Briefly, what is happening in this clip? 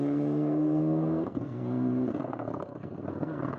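Hillclimb race car engine accelerating hard, its pitch climbing and dropping back at each gear change.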